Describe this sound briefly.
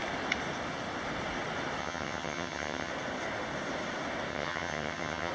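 Scattered clicks and crunches of footsteps on a forest trail over a low hiss.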